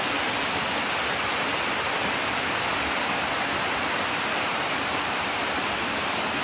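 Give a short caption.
A small waterfall cascading down a rock face into a pool: a steady rush of falling, splashing water.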